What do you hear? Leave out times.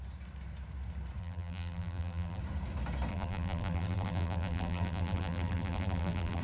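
Freight cars rolling past with a heavy rumble and clickety-clack.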